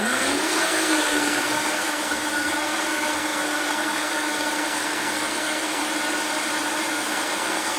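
Vitamix blender motor running on high, churning soapy water in the container as a self-cleaning rinse: a steady whine whose pitch climbs in the first second and then holds.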